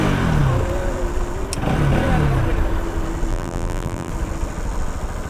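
Motorcycle engine running on the move, with wind rumble on the microphone. An engine note falls in pitch twice: once at the start and again about one and a half seconds in.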